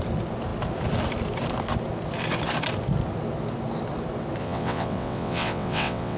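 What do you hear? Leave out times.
Irregular small dry clicks and ticks, a few at a time in short clusters, over a steady low background hiss.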